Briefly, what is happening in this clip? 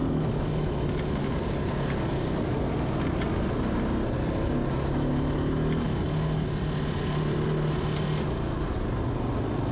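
ATV engine running under way, its pitch rising slowly several times and dropping back, over a constant rush of wind and rumble.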